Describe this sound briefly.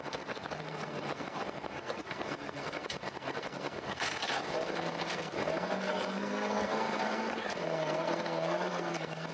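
Volvo 240 rally car's engine heard from inside the cabin at full stage pace on gravel, revs climbing and dropping again and again through gear changes, over a steady rush of gravel road noise. A few sharp knocks cut through.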